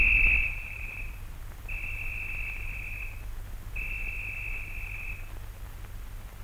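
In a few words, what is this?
whistle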